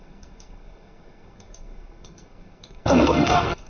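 A handful of faint, sharp computer-mouse clicks, spaced irregularly over about three seconds. A louder, noisy sound follows about three seconds in.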